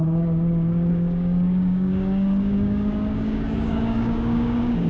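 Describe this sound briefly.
Renault Clio 3 RS 197's 2.0-litre four-cylinder engine under load, heard from inside the cabin while driving uphill.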